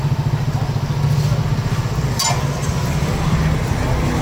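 Steady low engine rumble, like an idling motor, with a single sharp metallic clink about halfway through.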